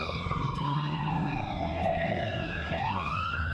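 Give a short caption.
Road traffic, with scooter and car engines passing.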